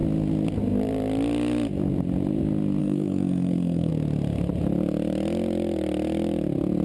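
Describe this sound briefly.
Sport ATV engine, heard from the rider's seat, revving up and falling back over and over as the quad is ridden hard along a dirt trail.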